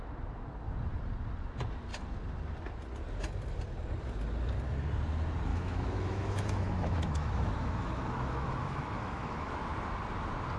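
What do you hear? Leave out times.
Road traffic heard from a moving bicycle: cars passing, over a steady rumble of tyre and wind noise, with a few sharp clicks along the way.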